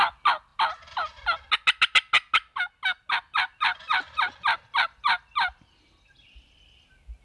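A long run of turkey yelps, about four sharp notes a second for some six seconds, with a faster rattling run of notes in the middle, then it stops.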